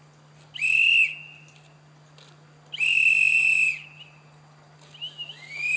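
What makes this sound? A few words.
whistle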